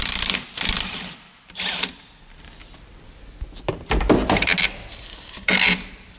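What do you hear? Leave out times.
Ratchet wrench on a long socket extension clicking in short irregular bursts, loosening and backing out the Torx T50 bolts of a diesel engine's engine-mount bracket.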